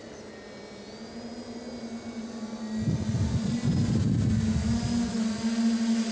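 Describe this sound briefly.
Electric quadcopter's motors and propellers humming with a steady low drone and a high whine, growing louder as it comes nearer.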